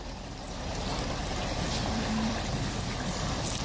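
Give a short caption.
River water rushing steadily, with the low running of a Ford F-250 pickup's engine underneath as the truck eases into the river.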